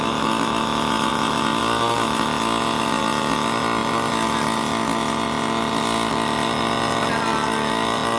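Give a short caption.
Hybrid gasoline-engine multirotor drone in flight: its onboard gasoline engine and rotors run with a steady, even pitch.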